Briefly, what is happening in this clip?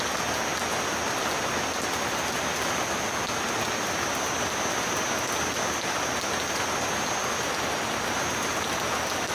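Steady heavy rain: a dense, even hiss of falling rain with scattered sharp drop ticks.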